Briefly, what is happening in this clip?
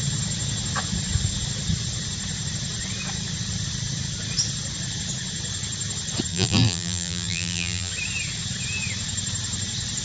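Outdoor forest ambience: a steady high-pitched insect drone.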